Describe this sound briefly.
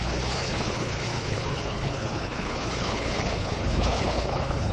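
A Honda motorcycle's engine running steadily with a low rumble.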